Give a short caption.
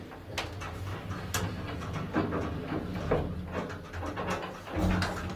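1963 HIRO elevator with no car doors travelling.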